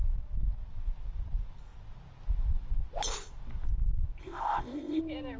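Golf driver striking a ball off the tee: one sharp crack of club on ball about three seconds in, over a low steady rumble. A voice calls out a second after the hit.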